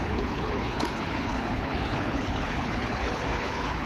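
A steady, deep rumbling noise with no clear pitch.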